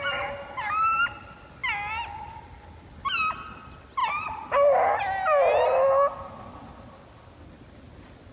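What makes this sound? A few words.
animal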